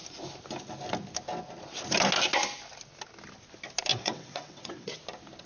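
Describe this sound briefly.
Tape measure and gloved hands working against the bare metal of a snowmobile chassis and drive shaft: scattered light clicks and small metal rattles.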